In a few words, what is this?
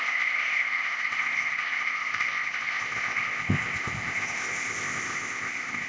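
vehicle engine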